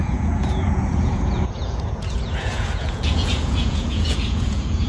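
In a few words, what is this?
birds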